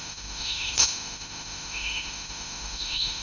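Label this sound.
bird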